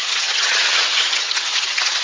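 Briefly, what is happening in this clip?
Rain falling, with many separate drops pattering and ticking over a steady hiss.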